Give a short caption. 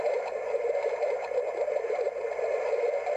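Sonnet 'Soothing Sound' clock radio playing its brook nature sound through its small built-in speaker.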